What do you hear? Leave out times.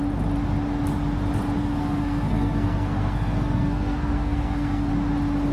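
Alexander Dennis Enviro 200 single-decker bus driving, heard from inside the passenger saloon.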